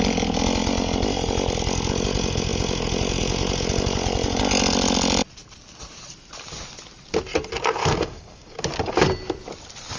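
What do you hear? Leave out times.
Husqvarna petrol chainsaw cutting through a windfallen tree trunk, its revs rising and falling repeatedly as the chain bites.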